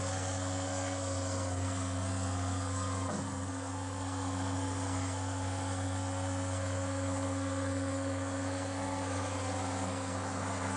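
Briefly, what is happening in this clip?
Caterpillar CB334D tandem roller's diesel engine running steadily as the machine drives, a loud, even hum whose pitch shifts slightly now and then.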